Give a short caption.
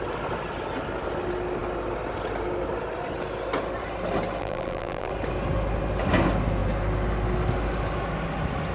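Kato HD450SEV hydraulic excavator's diesel engine running under load while it digs and swings soil, with a few sharp knocks and clanks.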